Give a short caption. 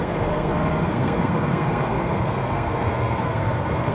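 Zip-line trolley running fast along a long steel cable.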